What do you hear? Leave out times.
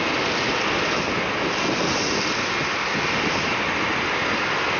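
Boeing 737 airliner's jet engines running steadily as it flies low with its landing gear down.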